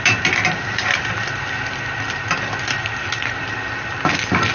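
Egg frying in a nonstick pan, a steady sizzle with scattered crackles, and the scrape and tap of a spatula working under the egg.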